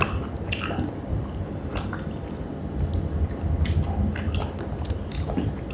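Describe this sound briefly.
Close-miked chewing and wet mouth sounds of someone eating rice with fish curry, with many small smacks and clicks over a steady low hum.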